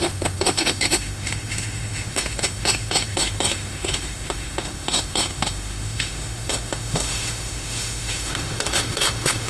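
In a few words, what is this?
clatter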